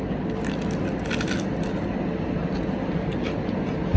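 Close-up chewing after a bite into an air-fried plant-based cheeseburger pocket, with a few faint crunches about a second in, over a steady low room hum.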